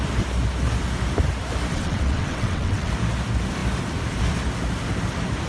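Motorboat under way: a steady rush of wind on the microphone and water along the hull, over a steady low rumble.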